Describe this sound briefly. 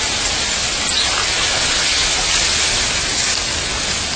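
Outdoor nature ambience: a steady hiss, like rain or rushing water, with a few short high chirps now and then.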